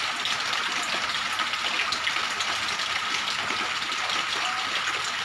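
Wood fire burning in the firebox of a terracotta kiln: a steady rushing hiss with many small crackles and pops.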